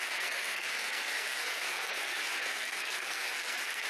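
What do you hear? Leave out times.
A large assembly applauding: dense, steady clapping that holds without a break.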